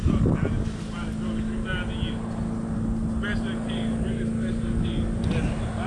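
A vehicle engine idling steadily: a low rumble with a constant hum over it. Faint voices are heard in the background now and then.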